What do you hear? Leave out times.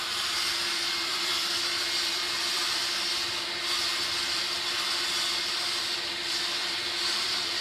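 Hand-guided sandblasting head of a manual blasting table working a stencilled stone plate: a steady hiss of air-driven abrasive, with the even hum of a motor underneath.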